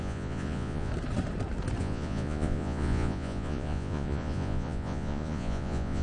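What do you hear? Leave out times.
Steady low rumble of city street noise.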